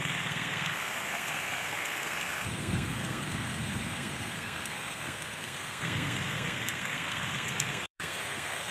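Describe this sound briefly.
Heavy rain pouring steadily onto wet bare ground and puddles, with several low rumbles coming and going.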